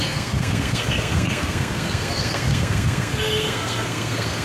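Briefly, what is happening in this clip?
Birds chirping.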